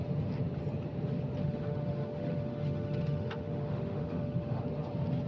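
Steady hum of an airliner cabin after landing, its air conditioning running and misting from the vents, with a thin steady whine held above the hum.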